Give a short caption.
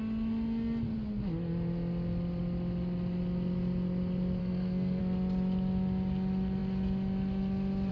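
Car engine pulling hard on a race track, heard from inside the cabin.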